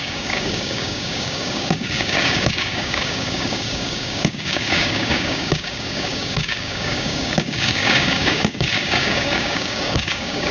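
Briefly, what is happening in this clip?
A 36-shot, 63 mm consumer fireworks cake (Profi FC6336) firing in sequence.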